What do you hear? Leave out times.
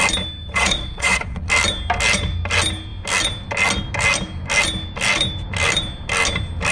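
Ratcheting wrench being swung back and forth to undo a rear engine mount bolt.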